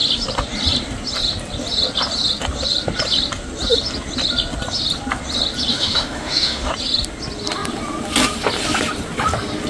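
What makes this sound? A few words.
bird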